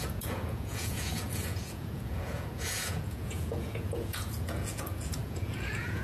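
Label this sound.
clicks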